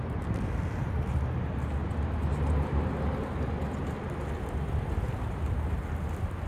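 2018 Ford Mustang's engine running steadily at low revs as the car rolls slowly across the lot, a low even rumble with no revving.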